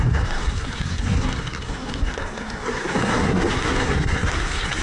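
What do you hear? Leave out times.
KTM enduro motorcycle engine running at low revs as the bike crawls over loose rock, with wind buffeting the microphone.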